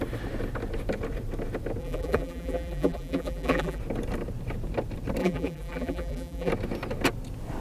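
Small scattered clicks and taps of a hand-held 7mm socket driver turning out dash trim bolts, with a couple of louder knocks about three and a half seconds in and near the end.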